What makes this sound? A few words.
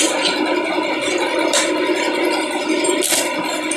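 paint supplies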